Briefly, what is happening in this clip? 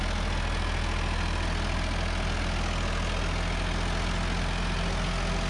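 Sonalika DI-35 tractor's three-cylinder diesel engine running steadily under load as it pulls a disc harrow through soil, with a diesel clatter.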